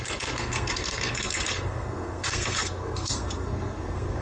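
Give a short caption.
Light, scattered clicks and crackles as metal kitchen tongs work in a pot of bread dough frying in oil, coming in quick clusters.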